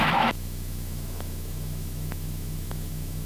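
Light single-engine aircraft's piston engine and propeller heard faintly through the cockpit intercom as a steady low hum with a slight pulse. A brief hiss cuts off just under half a second in.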